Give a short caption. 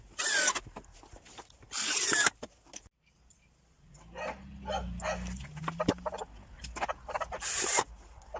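Clicks, knocks and rubbing of wooden boards, plastic and metal parts being handled and fitted together while building a circular-saw miter-saw rig. The sounds come in several separate stretches, broken by two abrupt drops to near silence.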